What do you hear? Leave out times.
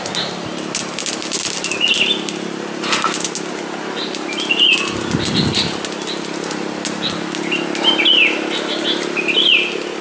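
Dry crackling and snapping as charred, fire-roasted food is handled, peeled and broken apart, in irregular clusters of sharp clicks. Short high bird chirps sound a few times in the background over a steady low hum.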